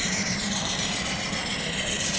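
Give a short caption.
Steady engine-like rumble running at an even level, with a thin, constant high whine above it.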